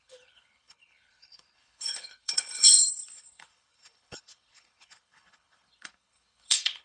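A flat screwdriver prying at the plastic belt-inspection plug in a scooter's transmission cover: light clicks and scrapes, a sharp ringing metallic clink about two and a half seconds in, and loud scuffing near the end as the plug is worked loose.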